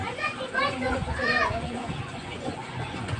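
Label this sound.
child voice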